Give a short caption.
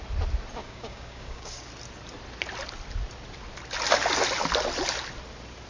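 A bass striking a jerkbait at the water's surface.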